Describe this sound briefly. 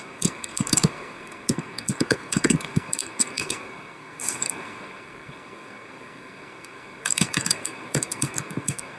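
Typing on a computer keyboard: quick runs of key clicks, each a word or two, separated by short pauses.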